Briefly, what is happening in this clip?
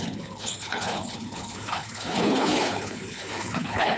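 JCB 3DX backhoe loader dumping a bucket of soil and stones into a metal tractor trolley.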